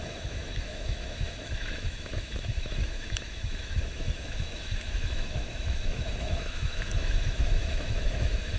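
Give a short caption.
Wind buffeting the camera microphone over the rumble and rattle of a mountain bike descending a dirt trail at speed, with a few sharp knocks from bumps.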